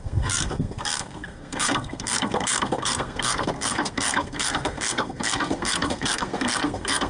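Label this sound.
ratchet spanner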